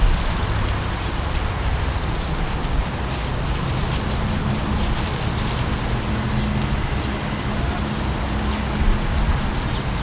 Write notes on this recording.
Das dumpfe Hintergrundgeräusch der vielbefahrenen Pfingstweidstrasse kämpft gegen die Windgeräusche, die durch die farbigen Bänder der Installation von Potrc / Pfannes / Hartenberg streichen: Poesie gegen Alltag. In der Brachenlandschaft haben sich aber auch andere niedergelassen: Spatzen, Krähen, Singvögel. Marjetica Potrc/Eva Pfannes, Sylvain Hartenberg (Ooze) (The Public Space Society, 2012)